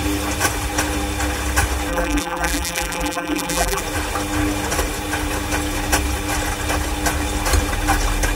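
Bosch Classixx 6 front-loading washing machine in its wash phase, the drum turning a sudsy, waterlogged pillow: a faint steady motor hum with irregular light clicks and patter of wet washing and water.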